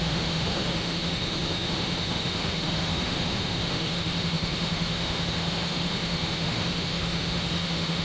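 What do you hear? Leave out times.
Nitro Funny Car's supercharged nitromethane-burning V8 running steadily and very loud during a pit warm-up.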